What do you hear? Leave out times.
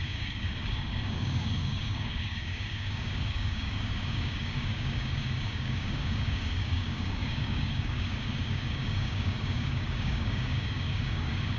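Engine of a 2001 Yamaha GP1200R WaveRunner (two-stroke triple) running steadily at speed, a loud, even high-pitched drone mixed with water rush.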